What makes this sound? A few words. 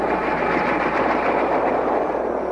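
engine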